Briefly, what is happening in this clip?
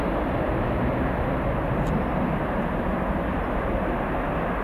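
Boeing 737-800's twin CFM56-7B turbofan engines at takeoff thrust through the takeoff roll, rotation and climb-out.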